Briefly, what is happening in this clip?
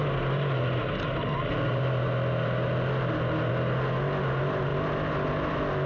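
A 358 small-block dirt modified race car's V8 engine running hard on the track.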